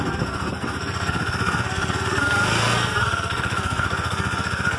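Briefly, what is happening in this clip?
Husqvarna 401 motorcycle's single-cylinder engine idling steadily.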